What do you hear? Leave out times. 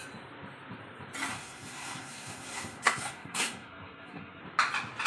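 A metal spatula scraping and knocking against a nonstick frying pan while dry red lentils (masoor dal) are stirred and dry-roasted, in short irregular scrapes and clicks.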